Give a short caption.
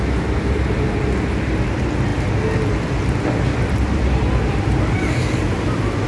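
Heavy rain falling steadily over the city, a constant even hiss of rain on surfaces.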